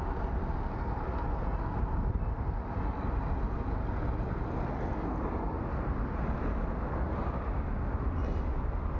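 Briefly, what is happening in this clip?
Steady low wind rumble on the microphone, mixed with road and traffic noise, while riding a bicycle along a busy road.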